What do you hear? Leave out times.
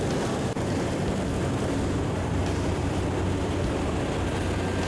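Propeller engine of a skydiving jump plane and rushing air, heard from inside the cabin during the climb: a loud, steady low drone.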